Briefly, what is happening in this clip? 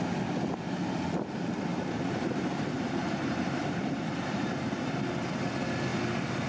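Kubota crawler combine harvester running and cutting rice: a steady engine drone mixed with the clatter of its machinery.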